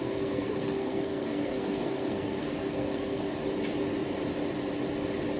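Steady low hum of a running kitchen appliance, two even tones over a faint hiss, with one soft tick about three and a half seconds in.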